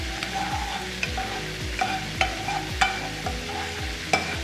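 A cooking spoon stirring cumin seeds in oil in a nonstick saucepan, with a few sharp taps of the spoon against the pan. The oil is warming up and the seeds are just beginning to fry, with a light sizzle. A regular low beat runs underneath.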